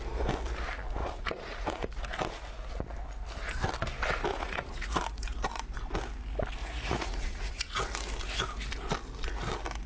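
Close-miked crunching of shaved ice being bitten and chewed, a rapid, irregular run of crisp crackles, with a metal spoon scraping and clinking in a plastic jar.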